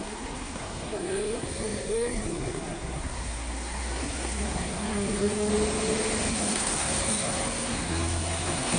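Transport for Wales Class 197 diesel multiple unit pulling out and accelerating past: engines rumbling and revving, their note rising and falling, with a thin high whine above, growing louder.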